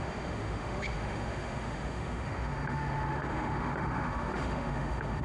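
Kitchen knife chopping sundae (Korean blood sausage) on a wooden cutting board: a string of short, sharp knocks about two a second, starting about three seconds in, over a steady low background rumble.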